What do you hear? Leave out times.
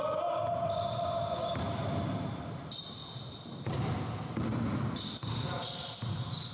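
A basketball bouncing again and again on a hardwood gym floor during play, mixed with players' shouts and calls. Everything echoes in a large hall.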